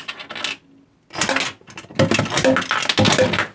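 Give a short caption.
Plastic bottle caps fired rapid-fire from a Bottleman toy blaster, clacking against plastic drink bottles that tip over and roll, with the caps clattering across a hard tabletop. The clatter comes in about seven quick bursts with short silent breaks between them.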